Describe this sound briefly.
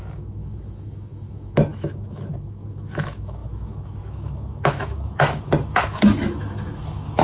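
A metal spoon tapping and scraping against a plate and a glass mixing bowl as flour is spooned into cake batter.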